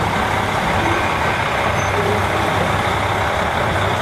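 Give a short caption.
KiHa 40 diesel railcars moving slowly past: steady diesel engine drone over wheel and rail noise.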